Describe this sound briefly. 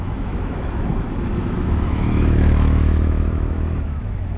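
Street traffic.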